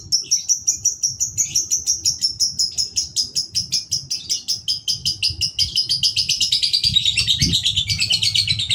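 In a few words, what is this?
lovebird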